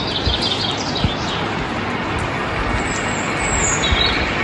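Steady outdoor rushing noise, with a few faint bird chirps near the start and again about three and a half seconds in, and two light knocks about a half and one seconds in.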